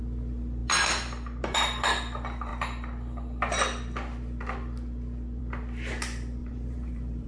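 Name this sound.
metal clinking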